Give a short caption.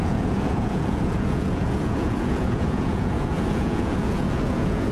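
1959 Volkswagen split-window panel van driving at a steady cruise of about 40 mph, heard from inside the cab: a steady engine and road drone with no breaks or changes.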